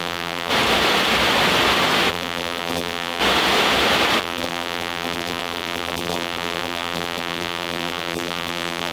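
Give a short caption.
Steady, even hiss at a constant level with no distinct events: a background noise bed with no other sound over it.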